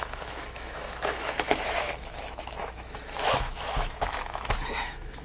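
White bubble-padded mailer envelope being torn and pulled open, with several short ripping and crinkling bursts.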